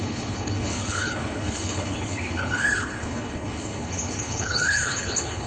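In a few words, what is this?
bird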